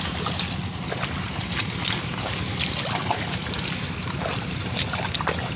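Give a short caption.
Squelching and sloshing of waterlogged paddy mud, with scattered short splashes, over a steady low background noise.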